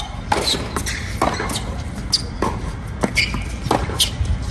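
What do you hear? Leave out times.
Tennis ball struck back and forth in a rally on a hard court.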